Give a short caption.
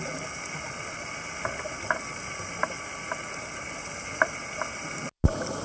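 Underwater sound of a scuba diver's regulator.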